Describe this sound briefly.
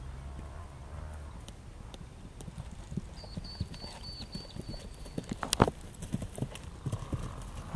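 A pony's hooves cantering over grass, uneven dull beats that grow louder as it passes close by.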